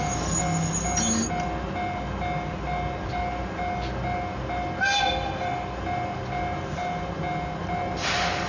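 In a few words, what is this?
crossing alarm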